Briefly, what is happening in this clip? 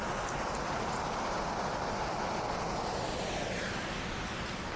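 Steady rushing of fast, churning tailwater below a dam.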